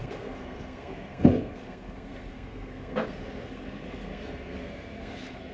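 Bedding handled while making a bed: a sharp thump about a second in and a softer one a couple of seconds later, as the pillow and bed are handled, over a steady low hum.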